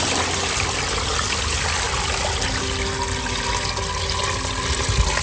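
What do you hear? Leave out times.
Water poured in a steady stream from a metal pail into a large aluminium stockpot, splashing onto the bull's legs and hooves inside as the pot fills. The pour starts abruptly.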